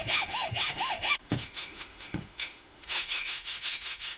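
Hand hacksaw cutting a golf club head off its metal shaft in fast, even strokes, with a squeal at each stroke at first. The sawing stops for about a second and a half, with a couple of knocks, then starts again.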